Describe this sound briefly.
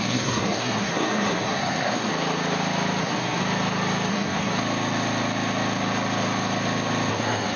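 Petrol generator's engine running steadily, having just caught on half choke after its far-too-wide valve clearances were reset.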